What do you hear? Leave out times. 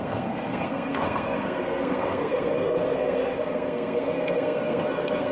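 Steady hum and whine of a standing red JR West 103 series electric train's onboard equipment.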